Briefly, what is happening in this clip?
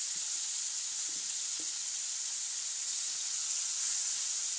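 Chicken pieces and garlic sizzling steadily as they fry in a wok, with scattered light taps and scrapes of a wooden spatula stirring and turning them.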